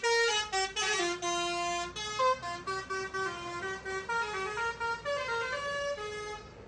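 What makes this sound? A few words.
bus horn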